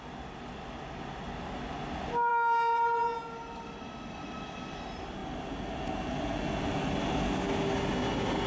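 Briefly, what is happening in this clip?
Twin-section WAG12 electric locomotive hauling a long loaded freight train and accelerating: a steady hum.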